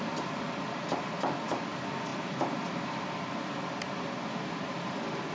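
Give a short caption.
Kitchen knife chopping cucumber on a white plastic cutting board.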